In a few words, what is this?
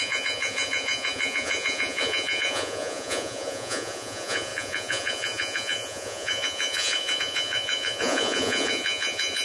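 metal tapping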